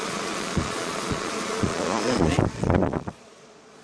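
Electric fan running steadily, with some knocks and handling noise near the end, then cutting off abruptly about three seconds in as it is switched off.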